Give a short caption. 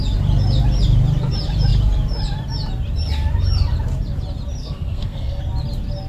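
Red junglefowl clucking and calling.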